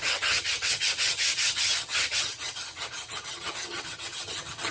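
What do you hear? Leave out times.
Hand sanding block with 220-grit paper rubbed back and forth along the jigsaw-cut edge of a fibreboard door panel, smoothing the cut.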